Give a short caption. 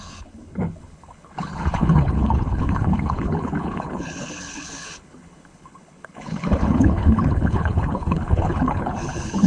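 Scuba diver breathing through a regulator underwater: a brief hiss of each inhalation.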